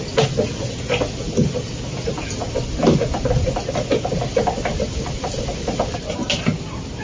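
Hands and a screwdriver working at the plastic spin-dryer timer housing of a Sharp washing machine while its screws are being taken out: scattered sharp clicks and knocks, the loudest about two and a half seconds in, over steady background noise.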